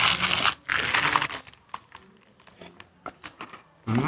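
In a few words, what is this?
plastic wrapper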